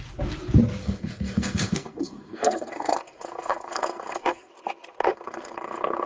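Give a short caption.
Handling noises, rustling, rubbing and small clicks, as violet shampoo is put onto and worked into a bleached hair strand.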